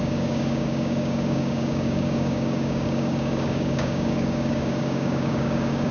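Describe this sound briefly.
Steady hum of room equipment, several even tones held at a constant level, with a few faint clicks scattered through it.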